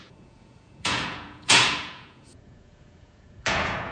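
A bottle opener slammed down on a tabletop three times: three sharp knocks, each dying away with a short ringing tail.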